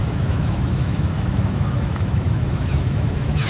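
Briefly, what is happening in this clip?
Baby macaque screaming.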